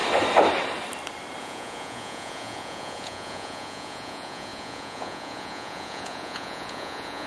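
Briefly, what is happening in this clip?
A Chikuho Electric Railroad 5000-series low-floor tram (Alna Little Dancer Ua) running past close by.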